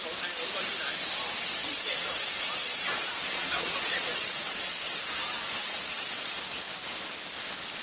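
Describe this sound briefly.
Steady, loud hiss of foundry noise while molten stainless steel is poured into sand moulds.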